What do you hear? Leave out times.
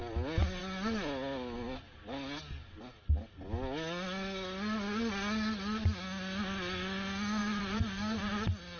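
Motocross bike's engine revving hard while it is ridden on a dirt track.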